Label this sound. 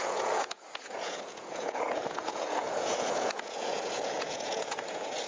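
skateboard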